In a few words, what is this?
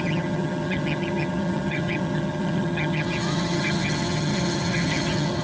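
water pump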